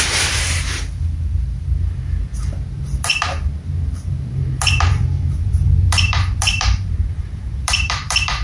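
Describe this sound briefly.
Battery-tester clamp leads and cables being handled.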